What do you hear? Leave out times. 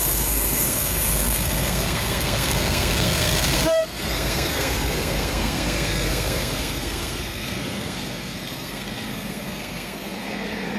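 Class 33 diesel locomotives, a double-header hauling a train, running past loudly and steadily.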